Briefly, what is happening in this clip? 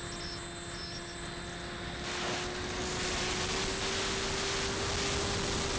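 HobbyKing Breeze radio-control plane in flight, heard from on board.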